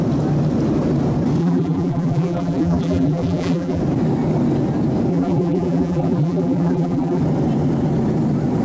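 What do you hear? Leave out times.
Steady, loud cabin noise of a Boeing 767-300ER airliner in flight: an even, low rush of engine and airflow noise.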